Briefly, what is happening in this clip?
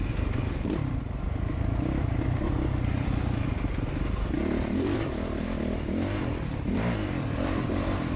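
Off-road racing motorcycle's engine revving up and down over and over as the rider works the throttle and gears along a rough dirt track.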